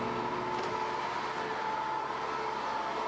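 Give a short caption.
Train standing at the station platform, its engine and on-board equipment running with a steady hum and a constant whine.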